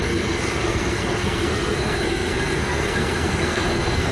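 Moong bhajia fritters deep-frying in a large kadhai of hot oil, a steady sizzle over a low, even rumble.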